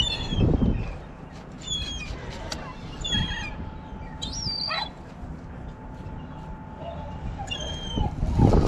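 An animal's short, high-pitched squealing calls, repeated about once a second, some bending down in pitch. Under them runs a low rumble, with louder low thuds at the start and near the end.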